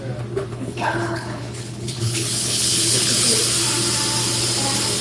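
Kitchen tap turned on about two seconds in, its water running steadily into an electric kettle.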